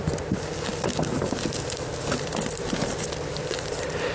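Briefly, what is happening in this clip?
Hands sifting and crumbling loose potting soil in a plastic wheelbarrow while searching it for potatoes: soft rustling with scattered light clicks and crackles as clumps break and roots tear.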